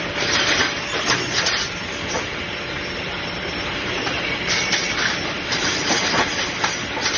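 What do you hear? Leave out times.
Track-renewal machine working along the rail: a steady machinery noise with irregular bursts of metallic clanking and noise coming and going, as it lays concrete sleepers and rail.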